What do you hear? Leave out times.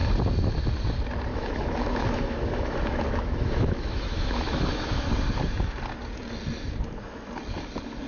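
Wind buffeting the camera microphone, mixed with knobby 29-inch mountain-bike tyres rolling fast over a dry dirt trail during a downhill run.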